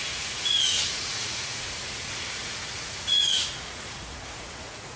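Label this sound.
bird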